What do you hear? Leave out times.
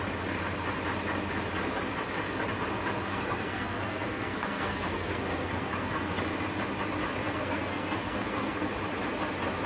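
Bar thread rolling machine running steadily.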